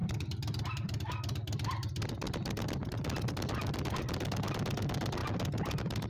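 Motorcycle engine running at a steady idle, heard loud and close at its staggered dual exhaust pipes.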